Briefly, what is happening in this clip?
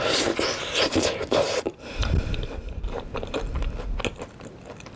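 Close-miked biting and chewing of yangnyeom chicken, Korean fried chicken in a sticky sweet-and-spicy sauce: crunchy bites and wet chewing made of many small sharp clicks.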